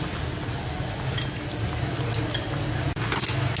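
Steady low rumble of a lit gas burner under a wok of simmering soup, with a few light clicks of cooking utensils against the metal wok in the second half.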